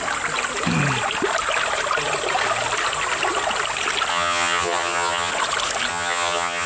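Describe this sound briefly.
Steady rush of a shallow stream.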